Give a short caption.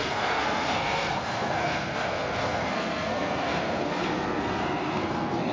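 AV-8B Harrier's Rolls-Royce Pegasus turbofan at takeoff power: a loud, steady jet roar through the takeoff roll and climb-out.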